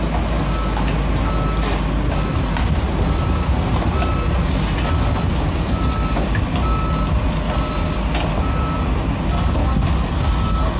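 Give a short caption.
Woltman 55DR crawler drilling rig's diesel engine running with a steady low rumble as the rig tracks slowly.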